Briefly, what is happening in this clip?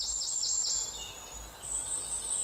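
Small birds chirping in the background.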